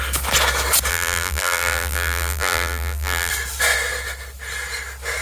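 A man breathing hard and gasping right at the microphone, several breaths about a second apart, easing off near the end.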